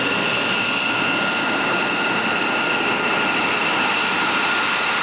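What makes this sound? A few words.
jet engine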